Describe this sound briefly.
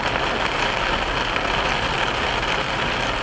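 Car driving at about 30 mph on a wet road, heard from inside the cabin: a steady hiss of tyres on the wet road over the engine's low hum.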